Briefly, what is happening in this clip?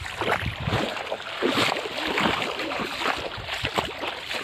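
Muddy floodwater in a flooded paddy field splashing and sloshing in a rough, irregular run of short splashes.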